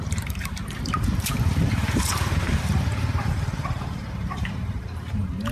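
Water sloshing, trickling and dripping as hands squeeze and rinse bundles of fresh noodles in a large basin of water, with a brief louder splash about two seconds in, over a low steady rumble.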